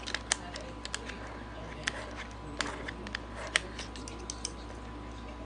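Scattered light clicks and taps of a cockatoo's beak working at the plastic faucet of a bird sink, over a faint steady hum.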